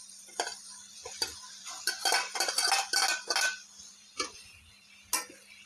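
Steel spoon clinking and scraping against a steel bowl and pan as boiled rice is scooped into the vegetables. There is a quick run of clinks about one and a half seconds in, and single taps before and after it.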